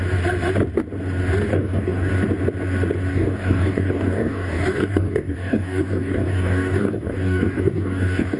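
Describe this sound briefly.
Outboard motor of a racing powerboat running at speed with a steady low drone, mixed with the rush of water and spray and irregular knocks as the hull hits the waves.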